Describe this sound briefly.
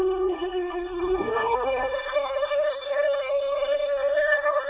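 Civil defense air-raid siren sounding as a nuclear attack warning.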